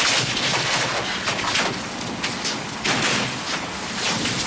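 Plastic clicks, knocks and scraping of toner cartridges being handled and pulled out of a Xerox Phaser 6000 colour laser printer, over the rustle of a gloved hand close to the microphone.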